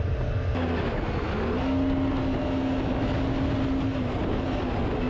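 Mini jet boat's 1053cc Yamaha four-stroke engine running at high revs, with water rushing under the hull. The engine pitch dips and climbs back about one and a half seconds in, then holds steady.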